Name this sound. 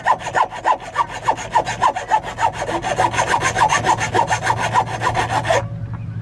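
hacksaw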